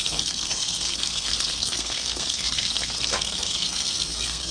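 Small flour-coated fish deep-frying in hot oil in a wok, a steady sizzle with fine crackles throughout: the second fry that crisps them.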